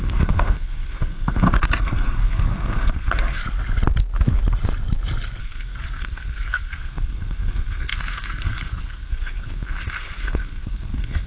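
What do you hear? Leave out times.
Water sloshing against a small open boat's hull with wind buffeting the microphone, a heavy low rumble, broken by a few sharp knocks.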